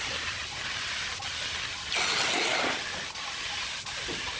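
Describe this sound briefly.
Compressed-air spray gun spraying a finish onto bare pallet wood: a low steady hiss.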